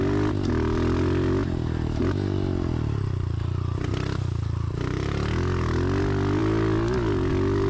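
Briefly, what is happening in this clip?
2014 Honda CRF125F dirt bike's single-cylinder four-stroke engine, fitted with a full FMF exhaust, revving hard and dropping back again and again as it is ridden through the gears, with a few sharp knocks and rattles from the bike over the ground.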